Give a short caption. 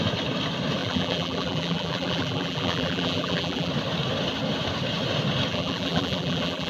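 Heavy jet of water gushing from a water pump's outlet pipe and splashing into a pond, with the pump's engine running steadily underneath.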